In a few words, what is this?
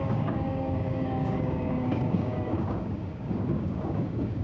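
train traction motor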